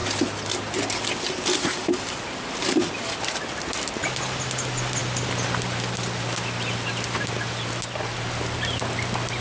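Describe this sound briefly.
Wood cooking fire crackling, with irregular sharp pops from the burning logs.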